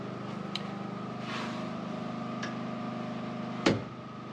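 A steady mechanical hum with a low, even drone and a faint higher whine. A single sharp knock about four seconds in, from a hand handling the metal chop saw.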